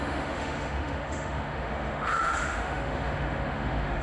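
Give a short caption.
Slow, quiet breathing in a 10-10 breathing exercise, in through the nose and out through pursed lips, over a steady background hiss.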